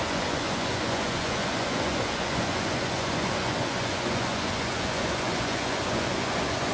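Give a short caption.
Waterfall.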